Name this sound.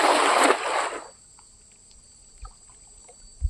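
cast net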